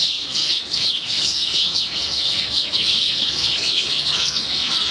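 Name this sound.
songbird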